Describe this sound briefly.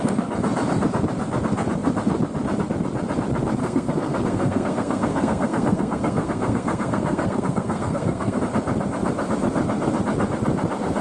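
A steam-hauled train running, heard from a carriage window: a steady rumble and clatter of the carriage wheels on the rails.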